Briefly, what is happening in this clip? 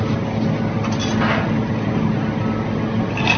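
Metal spatula and fork clinking against a plate on an iron griddle as food is arranged: about four separate sharp clinks.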